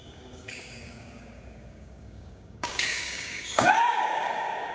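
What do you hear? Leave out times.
Badminton rally: about four sharp racket hits on a shuttlecock.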